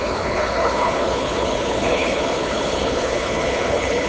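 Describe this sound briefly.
Electric floor burnisher motor running with a steady whir and a high whine.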